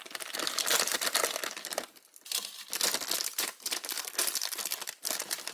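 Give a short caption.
Plastic bag of frozen chicken fries crinkling as it is handled and poured, with the frozen pieces clattering onto parchment paper in an air fryer basket.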